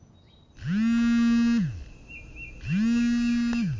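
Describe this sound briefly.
Mobile phone vibrating for an incoming call.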